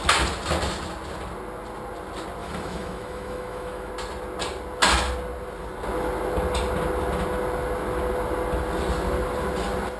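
Sliding tub-and-shower door being handled and rolled in its metal track. Sharp clunks of the frame come about half a second in and again about five seconds in, then a steady rolling rumble, and a double clunk near the end.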